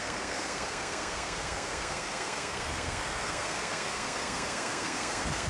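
Steady, even outdoor background hiss with no speech, with a faint low hum through the middle and a couple of brief low thumps near the end.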